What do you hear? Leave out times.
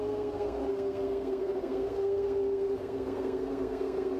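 Ford Cosworth DFV 3.0-litre V8 running steadily in a historic Formula One car.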